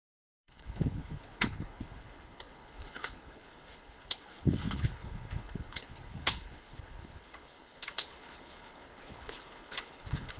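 Sharp metallic clicks and clanks of a folding velomobile's metal frame being handled and unfolded, the loudest about six and a half seconds in, with dull low rumbles between them.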